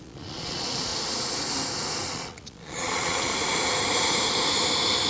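A woman breathing slowly and audibly while holding a yoga pose. There is one breath of about two seconds, a short pause, then a longer breath of about three seconds.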